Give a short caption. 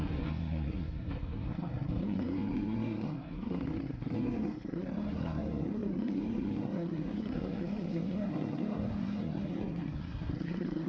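Dirt bike engine running as it is ridden along a trail.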